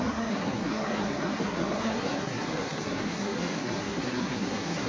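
Train coaches humming steadily beside the platform: an even rushing noise with a constant low drone.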